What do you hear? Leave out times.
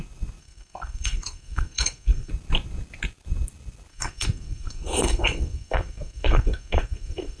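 Close-miked wet chewing of pork-filled soup dumplings, with many irregular sharp mouth clicks and smacks.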